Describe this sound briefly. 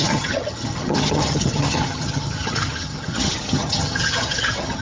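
Plastic baby bottles being rinsed at a stainless-steel sink: water splashing and running, with frequent knocks of the bottles against the sink.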